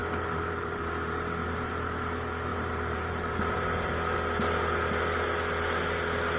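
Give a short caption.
Pontoon boat's motor running steadily under way.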